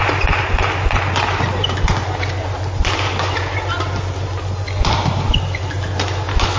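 Badminton rally: sharp cracks of rackets striking the shuttlecock, mixed with players' quick footsteps and brief shoe squeaks on the court floor, the two loudest cracks about halfway through.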